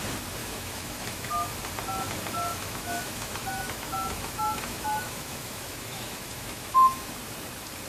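Phone keypad DTMF touch-tones as a number is dialled: about eight key tones, roughly two a second, then a single louder beep a couple of seconds later, over a steady low hiss.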